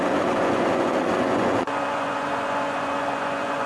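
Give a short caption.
Heat-powered stove fans spinning, a steady hum over a hiss of moving air.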